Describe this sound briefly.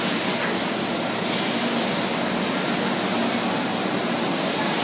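TEAM TD560-7 seven-block wire drawing machine running, a steady loud mechanical roar and hiss of its spinning drawing blocks and drives as steel wire is pulled through.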